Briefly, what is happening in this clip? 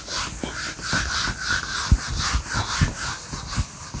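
Whiteboard duster rubbing across a whiteboard in a series of quick back-and-forth wiping strokes, erasing marker ink.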